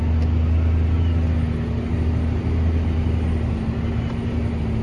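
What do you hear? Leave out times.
CLAAS tractor's diesel engine running steadily under the load of a deep-tillage implement, a low drone heard inside the cab.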